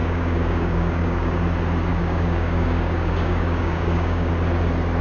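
Steady low electrical hum with an even hiss, unchanging throughout.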